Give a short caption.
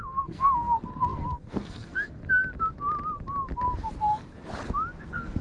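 A person whistling a tune with a slight warble, in three phrases.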